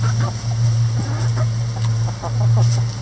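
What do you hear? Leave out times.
Backyard chickens clucking, with short wavering calls coming in bunches.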